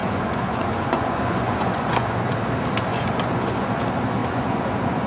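Light clinks and ticks against a small glass as cut strawberries are put into it, two of them sharper about a second and one and a half seconds in, over a steady low background rumble.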